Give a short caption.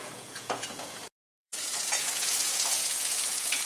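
Lamb brain pieces with onions and spices sizzling in oil in a pan.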